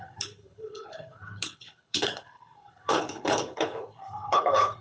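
Metal kitchen utensils clinking and knocking while boiled broccoli stems are strained out of their cooking water: a few light clicks, then a run of louder knocks in the second half, some ringing briefly.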